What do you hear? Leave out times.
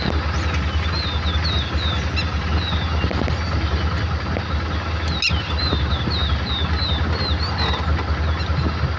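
Birds chirping in runs of short, quickly repeated high notes over the steady low hum of an idling vehicle engine, with a few sharp clicks.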